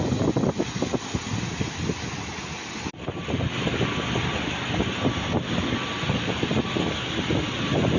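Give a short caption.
Large drainage pumps discharging: heavy jets of water gushing from several big outlet pipes and splashing into a river, over a steady machine hum, with irregular low buffeting.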